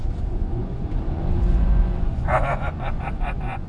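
Mercedes-Benz E-Class sedan heard from inside the cabin: a steady low engine and road rumble with a slight rise in engine pitch over the first two seconds as the car pulls away on ice. A man laughs briefly about two and a half seconds in.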